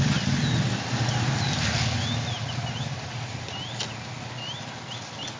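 A low engine rumble, like a passing motor vehicle, fading away over several seconds, with birds chirping high above it and two light clicks.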